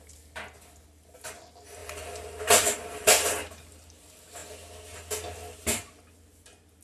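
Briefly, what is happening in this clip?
A utensil stirring and scraping in a mixing bowl as frosting is mixed by hand, with scattered clinks against the bowl.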